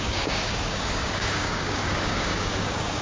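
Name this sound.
traffic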